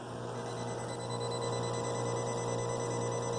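Heat pump outdoor unit running: a steady compressor and fan hum with several steady tones over it, growing slightly louder.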